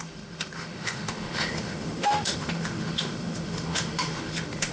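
Metal fork clicking and scraping against a plate while cutting into food: sharp taps a few times a second, the loudest about two seconds in, over a faint steady low hum.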